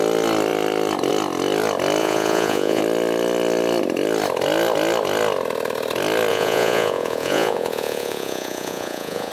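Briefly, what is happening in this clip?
Petrol two-stroke chainsaw cutting into a large tree trunk, the engine running at high revs with its pitch wavering under the load of the cut.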